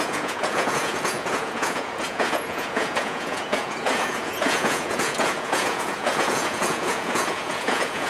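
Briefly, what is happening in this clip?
Stainless-steel Budd passenger cars of VIA Rail's Canadian rolling past as the train departs, their wheels clicking and clacking steadily over the track.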